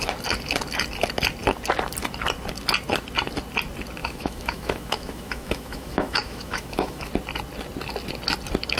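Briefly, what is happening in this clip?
Close-miked chewing of crunchy cartilage in spicy pork cartilage and chicken feet.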